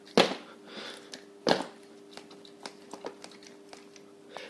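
Handling noise from a 1:10 RC crawler chassis being turned over by hand: two sharp knocks, about half a second and one and a half seconds in, then a run of small clicks and rattles from its parts and wiring.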